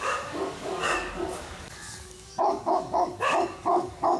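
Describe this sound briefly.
A puppy barking.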